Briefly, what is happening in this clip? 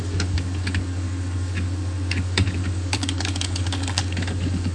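Typing on a computer keyboard.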